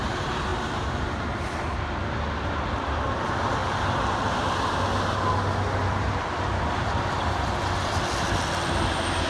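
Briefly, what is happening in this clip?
Steady multi-lane highway traffic: tyre and engine noise, with the low drone of heavy diesel trucks passing, swelling and fading as each goes by.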